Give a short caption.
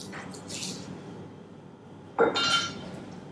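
Kitchen handling of raw chicken pieces on a plastic cutting board.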